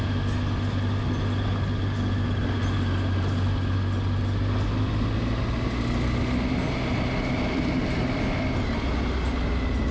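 Triumph motorcycle engine running at a steady low speed while riding on a dirt road, with rumbling tyre and wind noise over it. The engine note drops lower a little past halfway.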